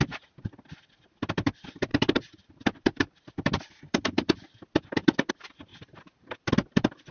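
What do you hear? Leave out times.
Spruce shelf boards being handled and shifted on a workbench.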